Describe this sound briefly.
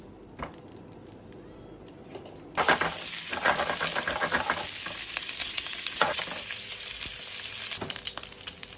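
Scored wiener sausages sizzling in hot oil in a non-stick frying pan.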